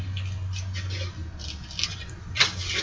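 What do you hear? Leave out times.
Scissors snipping through paper in runs of small quick clicks, with paper rustling as it is handled. A low hum comes and goes underneath.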